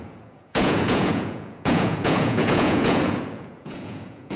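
Firecrackers going off in a street: about ten loud bangs in quick, irregular succession, each ringing out with an echo as it dies away. One bang, near the middle, is quieter than the rest.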